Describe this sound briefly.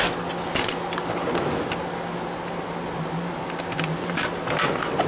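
Plastic CD jewel cases clacking as they are handled.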